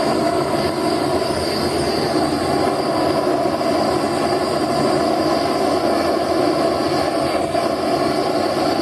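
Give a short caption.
A few clicks of handling.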